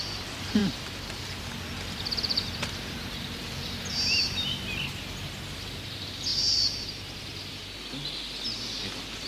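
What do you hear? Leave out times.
Woodland birds calling.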